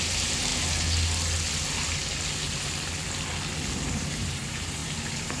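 Tamarind paste frying in hot groundnut oil with curry leaves, a steady sizzle as the water in the paste cooks off, while a perforated steel ladle stirs it.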